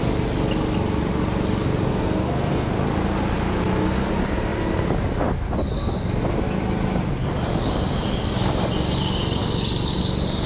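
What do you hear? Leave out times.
Go-kart engine running loud and steady at speed. A few high-pitched tyre squeals come through the corners.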